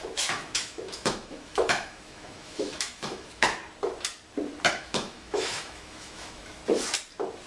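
Tap shoes striking a board stage floor in irregular, sharp taps, about two a second, with a short ring of room reverberation after each.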